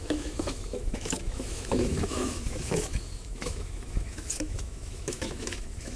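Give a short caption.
Handling sounds: a woven plastic bag rustling and plastic jars knocking and scraping as they are taken out and set down, in irregular clicks and scrapes over a steady low rumble.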